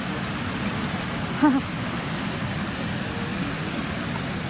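Steady rushing and splashing of a fountain jet of water spraying up out of a river. About one and a half seconds in, a short call from a person's voice rises briefly above it.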